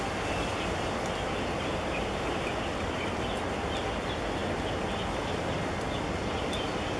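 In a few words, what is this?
ambient noise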